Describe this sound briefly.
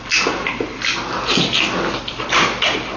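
Close-up wet mouth sounds of eating a steamed soup dumpling (xiao long bao).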